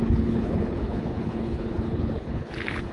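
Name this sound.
engine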